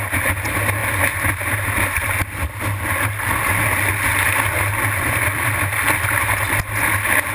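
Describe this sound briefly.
Rushing whitewater and splashing around a surfboard riding a broken wave, heard from a camera on the board's nose, with a steady low rumble.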